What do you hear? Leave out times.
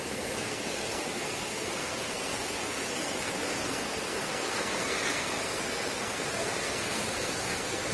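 Rushing floodwater of a swollen river churning past, a steady noise.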